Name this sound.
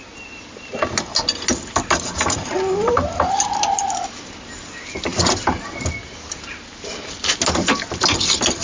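metal knocking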